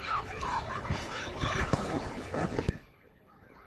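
Children's voices calling and shouting over a general hubbub, with no clear words. A sharp knock comes just before three seconds in, after which the sound drops away sharply.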